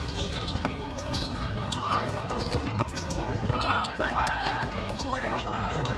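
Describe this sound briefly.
A basketball bouncing repeatedly on an outdoor hard court during live play, with people's voices calling out throughout.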